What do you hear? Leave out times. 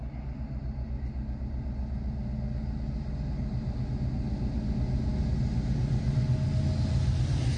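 A pair of Class 56 diesel locomotives thrashing under power, their 16-cylinder Ruston-Paxman engines growing steadily louder as the locomotives approach and pass close by hauling a freight train.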